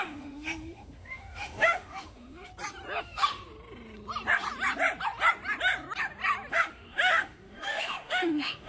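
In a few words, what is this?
dog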